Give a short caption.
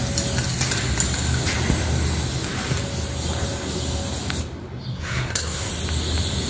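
Aerosol spray paint can spraying a bicycle frame.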